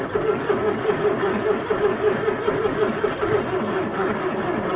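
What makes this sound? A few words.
car starter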